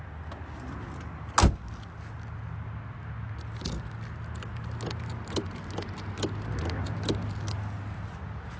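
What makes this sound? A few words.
car door lock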